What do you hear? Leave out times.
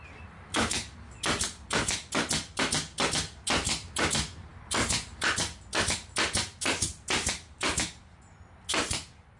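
Pneumatic staple gun firing staples through waterproof panel board into plywood.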